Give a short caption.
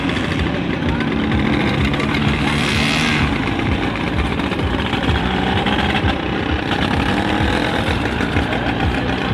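Engines of small home-built racing tractors running hard as the machines drive past one after another, their pitch rising and falling as each one passes.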